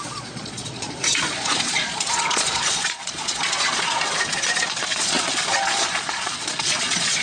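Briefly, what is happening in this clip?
Live rice field crabs scrabbling in a metal basin: a dense, continuous patter of small clicks and scrapes as their shells and legs knock on the metal.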